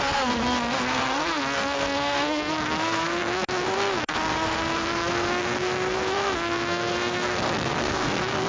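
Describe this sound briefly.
Formula Gloria single-seater racing car's engine heard from on board, revving hard with its pitch climbing and dropping sharply at each gear change.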